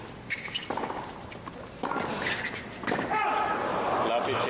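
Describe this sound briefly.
Tennis ball struck back and forth in a long baseline rally on a hard court.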